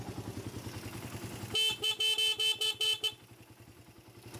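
Motorcycle engine running with a steady pulse, then the bike's electric horn sounds in a quick series of about six short honks. The horn is powered with the battery disconnected and an electrolytic capacitor wired in, which makes it sound louder.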